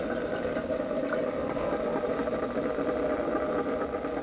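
Cuisinart ice cream maker's motor running with a steady hum, turning the freezer bowl against the paddle as the liquid ice cream base starts to churn.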